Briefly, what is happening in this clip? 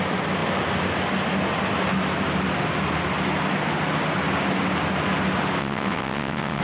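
2007 Striper 2601 fishing boat running under power: a steady engine drone with water rushing and spraying against the hull.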